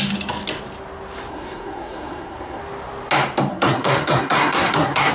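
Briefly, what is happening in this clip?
Hammer striking steel on a Ford 800 tractor's front-axle steering linkage.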